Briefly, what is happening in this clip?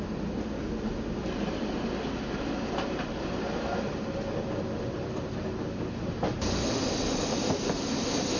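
Ferrovie della Calabria narrow-gauge diesel railcar running along the track with a steady rumble and occasional clacks over the rail joints.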